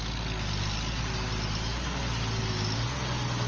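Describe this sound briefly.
Heavy diesel dump truck engine running steadily.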